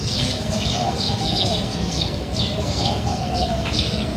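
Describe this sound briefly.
Many birds chirping in quick, dense high-pitched notes.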